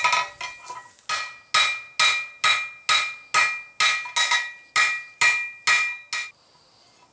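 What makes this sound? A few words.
hammer on anvil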